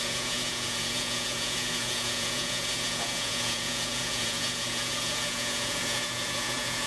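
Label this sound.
bandsaw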